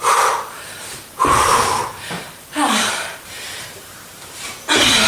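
A woman breathing hard from exertion: four forceful, puffing exhalations, spaced a second or two apart.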